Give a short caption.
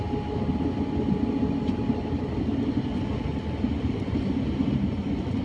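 Airbus A320 cabin noise at a window seat over the wing, in flight on descent: a steady roar of the engines and rushing air with a deep rumble.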